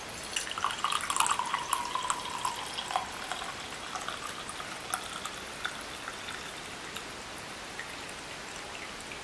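Tea poured from a glass teapot into a glass cup: a splashing stream for about two and a half seconds, thinning to faint trickling and drips that die away.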